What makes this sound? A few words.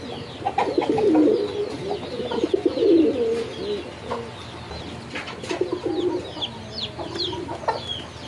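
pigeon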